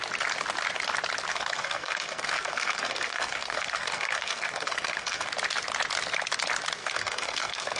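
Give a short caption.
A large crowd applauding steadily, many people clapping at once.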